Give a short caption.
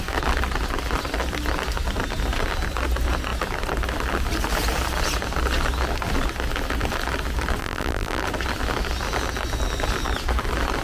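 Steady rain falling, with many close drops pattering.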